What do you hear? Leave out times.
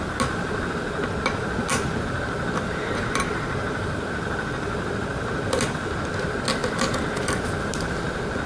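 Lock pick and tension wrench working the pins of a euro-profile pin-tumbler cylinder: scattered sharp metallic clicks at irregular intervals over a faint steady hum.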